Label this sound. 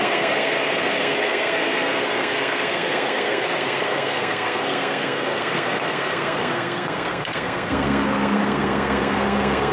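truck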